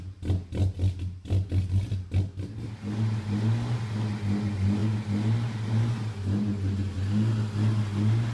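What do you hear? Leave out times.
Plymouth Duster's 225 slant-six engine running on its newly fitted sequential fuel injection, through dual exhaust headers.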